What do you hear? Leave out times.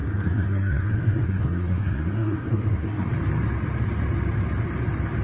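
Scania K380 coach's DC12 inline-six diesel running steadily, its low engine note shifting a few times.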